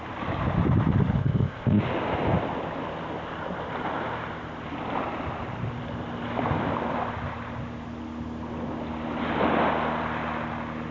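Small waves washing onto a pebble-and-shell shore, swelling every few seconds, with wind gusting on the microphone about half a second in. A faint steady low hum runs underneath.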